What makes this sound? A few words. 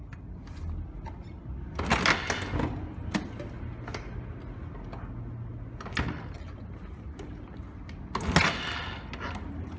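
motorcycle engine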